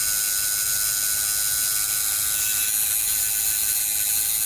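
Coil tattoo machine with brass and iron coils buzzing steadily as it runs, needle working into the skin of an arm.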